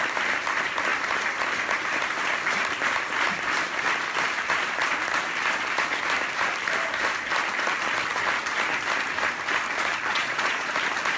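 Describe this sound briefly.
Audience applauding steadily: dense clapping from many hands that keeps going without a break.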